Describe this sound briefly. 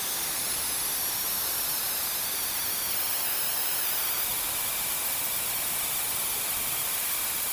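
Bauer portable bandsaw running as a horizontal bandsaw, its blade cutting through a solid round 6061 aluminum billet.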